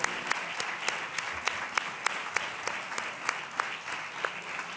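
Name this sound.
audience applause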